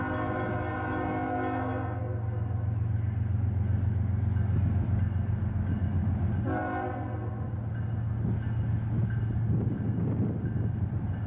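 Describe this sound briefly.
CSX GE ES44AH diesel-electric locomotive sounding its air horn as it approaches, pulling a freight train.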